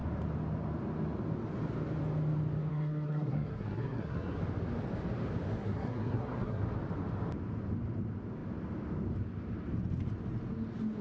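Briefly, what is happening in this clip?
Continuous motorway road and wind noise heard from a moving car, with Lamborghini supercars driving alongside and passing, their engine notes rising out of the noise at a few points.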